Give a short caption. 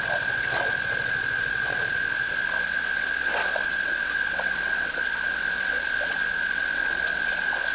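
Frog chorus at a waterhole.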